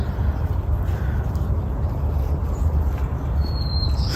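Outdoor ambience of a chicken run: a steady low background rumble, with a single short, high bird call a little after three and a half seconds in.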